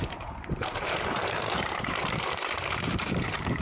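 Gravel crunching as a child's small bicycle rolls up close on a gravel path, a dense crackle that thickens about half a second in.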